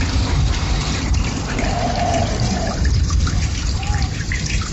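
Water trickling steadily, low and even.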